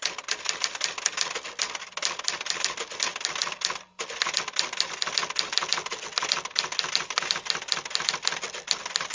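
Typewriter keys clacking in quick, uneven succession, several strikes a second, with one short break a little before halfway.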